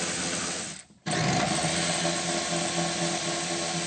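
Cordless electric ratchet running with a steady motor whine as it spins out 11 mm bolts on the front of the hybrid battery; it stops briefly about a second in, then runs again for about three seconds.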